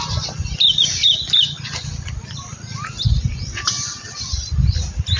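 Small birds chirping, loudest in a quick run of four high chirps about a half to one and a half seconds in, over a low background rumble.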